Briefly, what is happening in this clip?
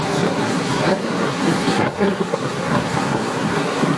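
Car cabin noise at highway speed: a steady rush of engine, tyre and wind noise.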